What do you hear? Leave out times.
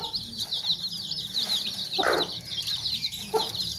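A brood of chicks peeping constantly in a dense chorus of high chirps.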